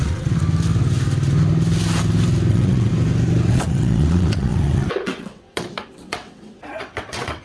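A Honda motor scooter's engine running with a steady low drone, which cuts off abruptly about five seconds in. After it come a few clinks and knocks of dishes on a glass-topped table.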